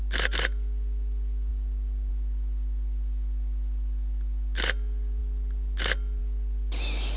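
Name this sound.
songbirds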